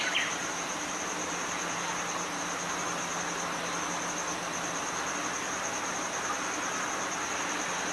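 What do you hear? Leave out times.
Steady high-pitched insect trill over a faint low hum and background haze.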